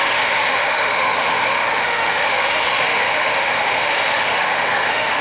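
Airbus A320-214's twin CFM56-5B turbofan engines running at taxi power as the airliner rolls past. The jet noise is steady with a faint whine in it and eases slightly near the end.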